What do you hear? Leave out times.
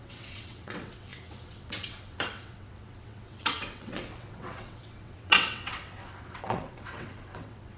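Pieces of frozen melon broken off by hand and dropped one at a time into a Thermomix TM5's stainless steel bowl: scattered, irregular clinks and knocks.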